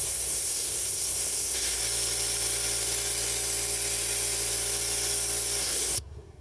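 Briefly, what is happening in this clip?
Sandblasting gun in a blast cabinet, blowing abrasive onto rusty cast-iron grater parts to strip rust and paint: a loud, steady hiss over a low hum.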